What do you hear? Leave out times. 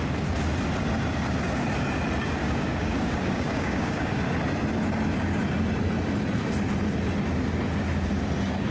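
Freight train's boxcars and tank cars rolling past close by: a loud, steady noise of steel wheels running on the rails, with a few sharp clicks along the way.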